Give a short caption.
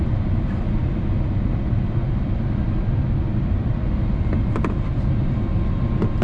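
Steady cabin noise of an Airbus A350-900 on approach: a low, even rumble of engine and airflow heard from a window seat beside the Rolls-Royce Trent XWB engine, with a few faint clicks.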